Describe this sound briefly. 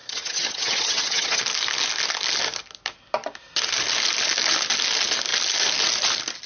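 A clear plastic packaging bag being crinkled and crumpled by hand as it is unwrapped. It makes a loud crackling racket.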